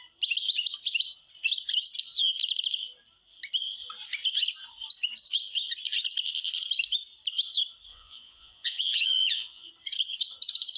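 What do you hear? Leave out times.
Domestic canaries singing: long, fast rolling trills and chirps, phrase after phrase with short pauses between.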